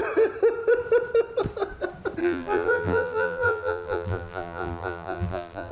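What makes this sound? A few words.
laughter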